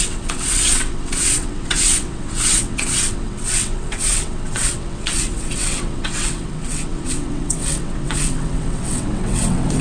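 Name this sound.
wiping cloth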